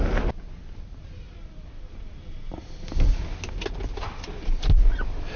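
Low, even background with a few short clicks and knocks scattered through the second half, the loudest a sharp knock about four and a half seconds in.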